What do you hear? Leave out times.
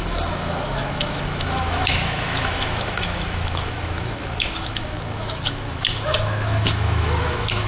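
A person eating rice with the fingers: chewing and mouth noises.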